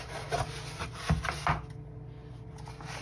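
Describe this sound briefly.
Kitchen cooking sounds.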